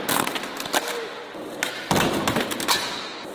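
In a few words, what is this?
skateboard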